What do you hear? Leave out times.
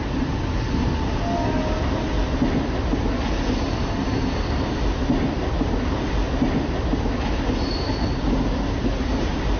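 Mumbai suburban electric local train running past.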